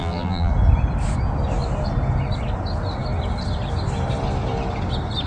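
Outdoor ambience: a steady low rumble with faint, scattered bird chirps over it.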